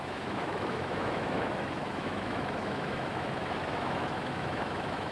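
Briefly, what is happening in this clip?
First-generation Mitsubishi Pajero engine heard from outside the vehicle.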